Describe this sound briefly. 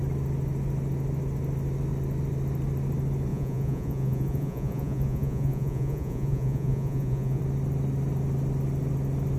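Helicopter in flight: a loud, steady drone dominated by a strong low hum, with no change in pitch or level.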